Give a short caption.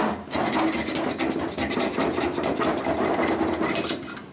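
Old gasket material being scraped off the metal cover bracket of a Taco 1900 series pump in quick, repeated rasping strokes.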